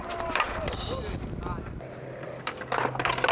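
Skateboard on concrete: sharp clacks and knocks of the deck popping and landing, several quick ones together near the end, with the wheels rolling in between.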